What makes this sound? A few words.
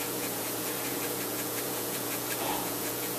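marker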